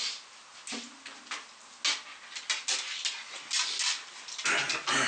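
Scattered clicks, knocks and rustles of a guitarist sitting down and settling an acoustic guitar on his lap, with two short hissing sounds near the end.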